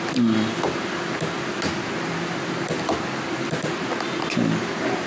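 Scattered sharp clicks from a computer keyboard and mouse, a few at a time, some in quick pairs.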